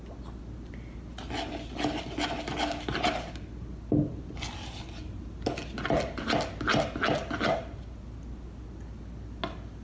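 Spoon scraping and clinking against a mixing bowl as a thick fluffy-slime mixture is stirred, in uneven bursts with a single sharp knock a little over three and a half seconds in.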